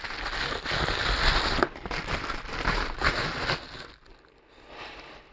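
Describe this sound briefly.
Crinkling and rustling of wrapping as a small object is unwrapped by hand, with many small crackles.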